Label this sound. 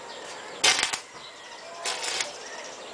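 arc welder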